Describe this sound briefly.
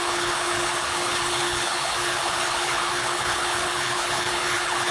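PRO Scientific PRO250 laboratory homogenizer with a 10 x 115 mm generator probe switching on and spinning up.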